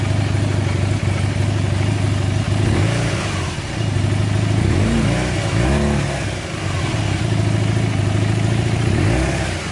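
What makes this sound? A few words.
motorcycle engine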